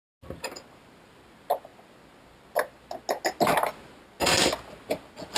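Plastic clips of a Toyota MR2 (SW20) instrument cluster's housing being unclipped and the case pulled apart by hand: an irregular string of clicks and knocks, with two longer plastic scraping rustles past the middle.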